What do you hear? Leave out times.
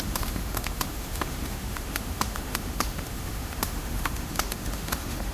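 Steady rain: an even hiss with many scattered sharp drop clicks.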